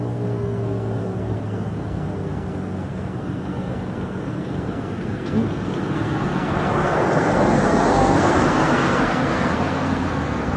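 The low tail of a Federal Signal 2001-DC siren winding down, its falling tone fading out in the first few seconds. Then a vehicle passes by as a broad rushing noise that swells, is loudest about two-thirds of the way through, and fades.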